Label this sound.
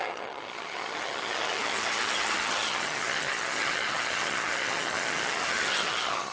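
train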